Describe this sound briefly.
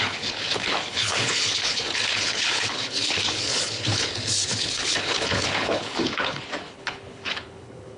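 Irregular rustling and light clattering with small knocks, as of things being handled.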